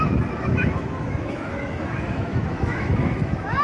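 Many children's voices chattering together at once, with a few short high-pitched shouts in the first second. Near the end one child's call rises in pitch and is held.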